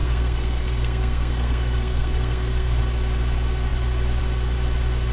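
Steady electrical mains hum with a layer of hiss from the recording setup, and one faint click about a second in.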